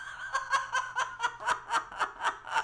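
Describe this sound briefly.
Yellow-naped amazon parrot laughing in quick, rapid-fire pulses.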